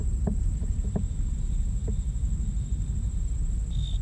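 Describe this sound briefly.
Wind buffeting an action-camera microphone as a low, steady rumble, with a thin steady high whine and scattered small knocks and brief hissy noises from the kayak and water.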